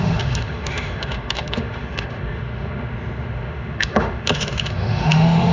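Light clicks and taps of a plastic gel polish bottle and its brush cap being handled, with one sharp click about four seconds in and a few smaller ones after it.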